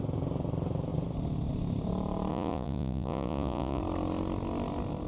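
Kawasaki KLX300 single-cylinder four-stroke dirt bike engine running under way, its pitch rising as it accelerates about two seconds in. The engine note changes abruptly about three seconds in.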